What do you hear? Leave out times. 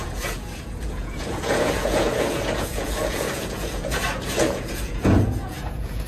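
Plastic sack rustling and crackling as white powder is shaken out of it into a bowl of water.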